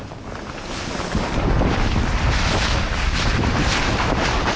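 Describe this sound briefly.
Wind buffeting the microphone of a skier on the move, with the hiss of skis sliding through snow.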